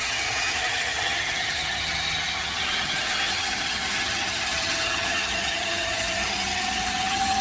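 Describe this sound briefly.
Arrma Typhon 6S buggy's brushless motor and drivetrain running under throttle, with the wheels spinning in place on the bench.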